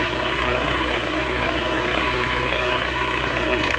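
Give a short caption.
Gas engine of a hydraulic log splitter with a 28 gpm pump running steadily.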